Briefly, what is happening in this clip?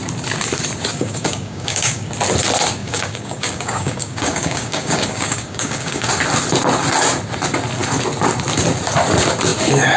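Paper wrapping being pulled off and crumpled by hand, an irregular crinkling and rustling.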